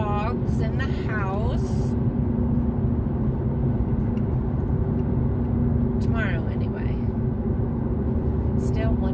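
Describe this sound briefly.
Steady road and engine drone inside a moving car's cabin, with a low hum that holds one pitch throughout. A person's voice comes and goes over it several times without clear words.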